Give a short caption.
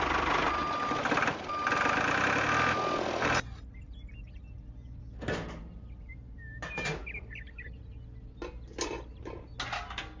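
A motor engine running steadily.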